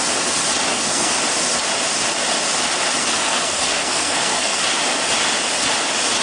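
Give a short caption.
Pere Marquette 1225, a 2-8-4 Berkshire steam locomotive, venting steam.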